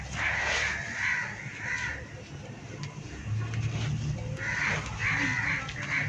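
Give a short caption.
Dry, dusty soil clumps crushed by hand.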